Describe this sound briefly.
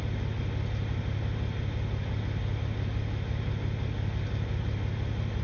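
Semi truck's diesel engine idling steadily, heard from inside the cab: a constant low drone that does not change.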